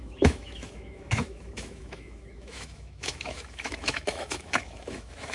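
Footsteps in rubber boots: two heavy thuds about a second apart, then a quicker run of wet steps in sloppy mud.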